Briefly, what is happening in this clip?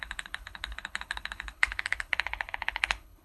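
GMK67 mechanical keyboard with Boba U4T tactile switches being typed on quickly, a fast run of key clacks.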